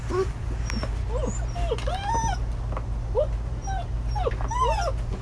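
Six-week-old German Shepherd puppies whining and yipping: about ten short calls, each rising and falling in pitch, over a steady low hum.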